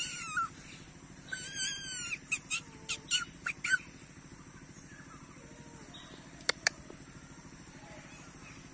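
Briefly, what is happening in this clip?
Loud bird calls.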